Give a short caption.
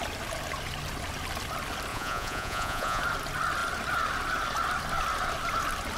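Rushing river water, a steady hiss.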